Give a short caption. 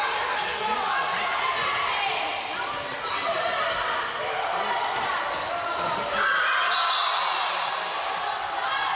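Handball match play in a large sports hall: a handball bouncing on the wooden court amid indistinct players' shouts.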